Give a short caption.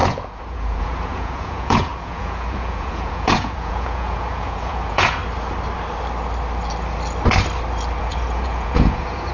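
Cyclone 2.5 kg splitting axe striking firewood rounds.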